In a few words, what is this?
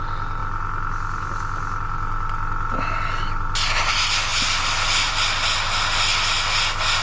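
airbrush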